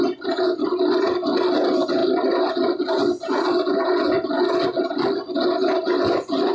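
Loud, steady running noise of workshop machinery, a constant hum under a rough, noisy drone that never stops.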